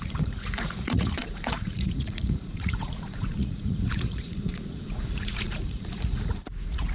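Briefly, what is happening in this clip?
Shallow seawater splashing and sloshing as someone wades through it.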